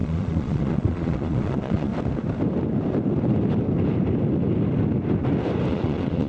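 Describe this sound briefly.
Wind buffeting the microphone over the steady rush of ocean surf breaking on a sandy beach.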